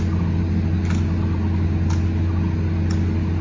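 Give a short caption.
A steady low mechanical hum runs throughout, with crisp clicks and slaps from an honor guard's rifle drill on top: hands striking M1 Garand rifles and rifle butts meeting the pavement.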